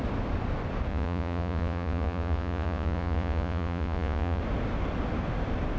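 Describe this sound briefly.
Large waterfall in full flood: a steady, dense rush of falling water, heaviest in the low rumble.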